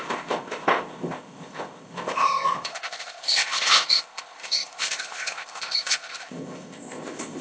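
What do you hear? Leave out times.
Chickens clucking and calling.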